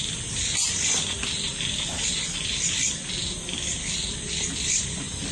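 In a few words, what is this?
frog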